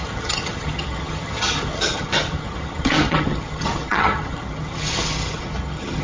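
Light clicks and knocks in a quiet room, with two louder, sharper knocks about a second apart near the middle, then a brief soft hiss.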